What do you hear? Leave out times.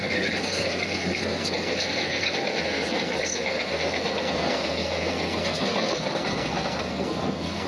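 Crawler bulldozer working: its diesel engine runs steadily under load while its steel tracks clatter, and the engine note shifts in pitch several times.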